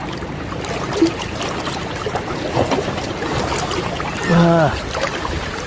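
Small waves lapping and sloshing against shoreline rocks, a steady wash of water. About four and a half seconds in, a short voiced sound, like a brief call, stands out above it.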